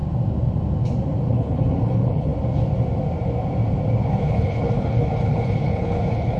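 Steady loud roar of a forge running at welding heat together with shop machinery, with a faint high whine coming in about halfway through.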